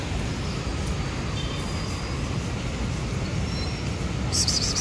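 Steady low outdoor rumble, with a few faint high chirps and a brief high-pitched buzzing burst near the end.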